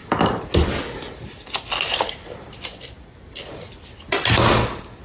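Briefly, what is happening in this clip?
Leatherworking tools being handled on a workbench.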